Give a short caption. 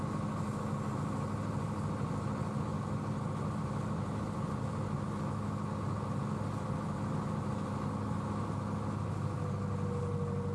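International Harvester tractor's diesel engine running steadily at road speed, heard from inside the cab, with a steady high whine over it.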